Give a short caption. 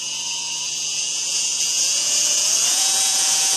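80 W, 24 V RS-775 brushed DC motor running on 24 V through a PWM speed controller, a steady buzzing whine.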